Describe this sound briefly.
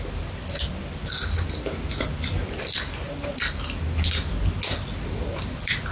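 A person chewing McDonald's French fries close to the microphone: many short, soft crunching clicks.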